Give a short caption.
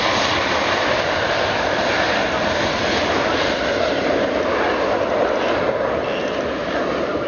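Airbus A320's twin IAE V2500 turbofans spooling up for takeoff.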